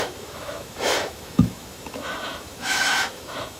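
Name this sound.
blowing through straw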